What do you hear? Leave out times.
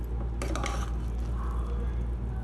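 Long metal spoon mixing cooked biriyani rice in an aluminium pressure cooker: soft squishing of the rice.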